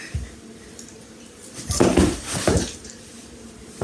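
A child's body and feet hitting the floor in a ball-standing attempt: one soft thump early, then a quick cluster of four or so knocks and thumps about two seconds in, the first the loudest.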